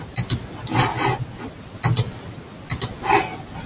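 Computer mouse button clicking as points are placed with the drawing tool: each click a quick press-and-release pair, three times about a second apart, with another starting right at the end.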